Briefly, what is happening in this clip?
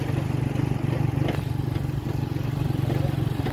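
Motorcycle engine of a tricycle running while under way.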